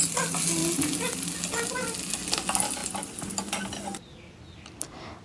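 Fish pieces sizzling in hot mustard oil in a metal kadai, with a metal spatula scraping and clicking against the pan as the pieces are lifted out. The frying sound cuts off suddenly about four seconds in.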